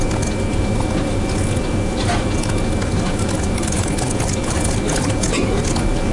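Typing on a computer keyboard: scattered, irregular key clicks over a steady background hum.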